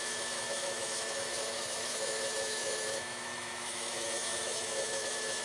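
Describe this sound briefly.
Dremel rotary tool running with a steady high whine, its grinding stone worked against cured JB Weld epoxy and steel at the spoke-to-hub joints of a wheel.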